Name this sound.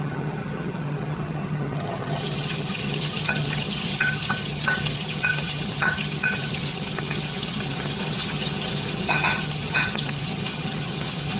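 frying onions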